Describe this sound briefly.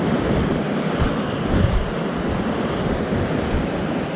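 Fast mountain river rushing over rapids, a steady wash of water noise, with wind buffeting the microphone in uneven low rumbles.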